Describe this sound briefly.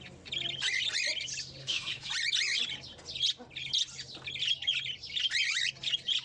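Aviary cockatiels and budgerigars calling at once: a dense, unbroken chatter of squawks and chirps.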